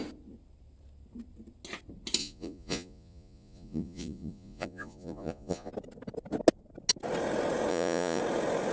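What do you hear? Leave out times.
Clinks, taps and knocks of wrenches and metal parts as a mower deck's gearbox is unbolted.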